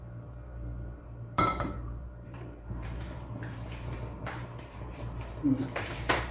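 Aluminium wok knocking against the gas hob's metal grate as it is set on the burner: a sharp clank about one and a half seconds in and two more near the end, over a steady low hum.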